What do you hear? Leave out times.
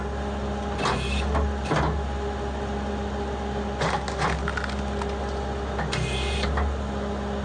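Bobcat skid steer engine running steadily, driving a Halverson firewood processor through dry red gum.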